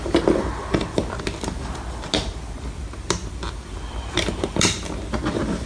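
Light clicks and taps of Lego plastic being handled and pressed together as the minifigure is fitted back into the small boat. Two sharper clicks stand out, about two and four and a half seconds in.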